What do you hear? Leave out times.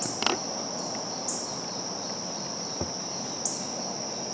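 Woodland insect chorus.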